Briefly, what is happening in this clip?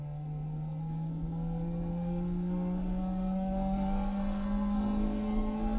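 Acura RSX Type-S's K20 four-cylinder engine heard from inside the cabin at speed on track.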